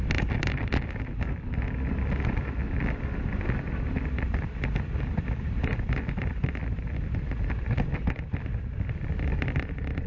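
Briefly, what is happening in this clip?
Polaris RZR XP 1000 side-by-side driving along a dirt and gravel track: its parallel-twin engine runs steadily under a heavy rumble from the tyres and chassis, with wind on the microphone and scattered sharp knocks from bumps and gravel.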